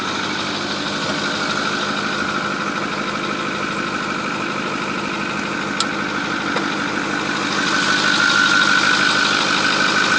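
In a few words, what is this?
diesel engine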